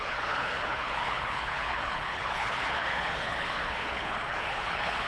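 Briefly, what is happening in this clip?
Several 1/8-scale radio-controlled buggies racing, their motors making a loud, steady buzz that echoes through the indoor hall.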